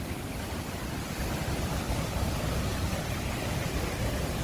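Steady roar of a large waterfall in monsoon flood: a dense, even rushing noise with a heavy low rumble.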